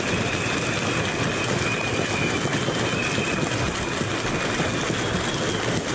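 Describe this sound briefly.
Loud, steady din of a large picketing crowd, with a held high tone over it that breaks off and resumes several times.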